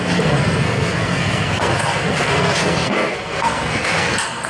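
Table tennis ball being struck back and forth in a rally: a run of sharp clicks and knocks of ball on paddle and table, the loudest about three seconds in.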